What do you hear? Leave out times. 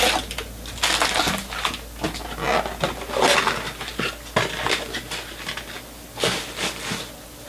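A cardboard Bowman Draft baseball card box being opened and its foil-wrapped card packs pulled out and stacked: irregular crinkling and rustling of foil wrappers with scattered light taps of cardboard.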